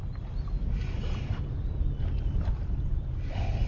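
Steady low wind rumble on the microphone, with faint sounds of a spinning reel being wound as a hooked flathead is played in.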